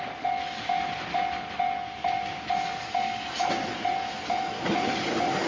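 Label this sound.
level crossing, train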